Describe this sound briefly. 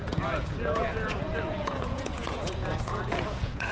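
Pickleball paddles hitting a plastic pickleball, and the ball bouncing on the hard court: repeated sharp pops at irregular intervals, with players' voices in the background.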